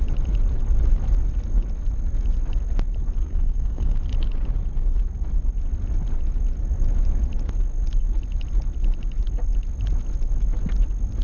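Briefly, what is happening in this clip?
Vehicle cabin noise while driving on an unpaved dirt track: a steady low rumble from the engine and tyres, with scattered knocks and rattles from the bumpy surface.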